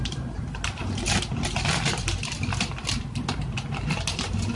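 Light clicks and rustles of paintbrushes and their packaging being handled on a table, scattered irregularly, over a low steady hum.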